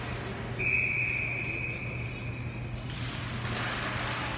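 Referee's whistle blown once on the ice: a shrill, steady note of about two seconds, starting about a second in. A steady low hum runs underneath, and a hiss of background noise rises after the whistle stops.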